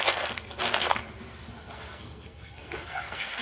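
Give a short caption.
Water poured and splashing over chopped taro stolons in a metal bowl as they are washed, in several loud bursts, with ducks quacking in between.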